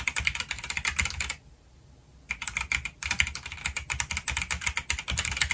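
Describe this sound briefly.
Keychron Q3 Pro mechanical keyboard with brown (tactile) switches being typed on fast.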